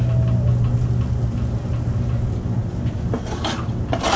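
Metal slotted spatula scraping and clinking against a stainless frying pan as cooked fish pieces are lifted out, over a steady low hum. The loudest scrapes come near the end.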